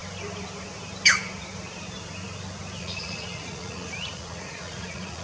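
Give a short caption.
Small birds chirping in quick, scattered bursts over a steady low hum.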